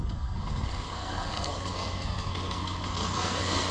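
An engine running steadily at an even, low pitch.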